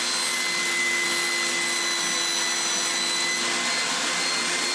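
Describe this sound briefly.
Benchtop table saw running with a steady whine as a slab of rigid foam board is fed through the blade.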